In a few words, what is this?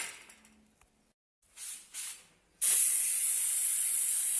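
spray paint can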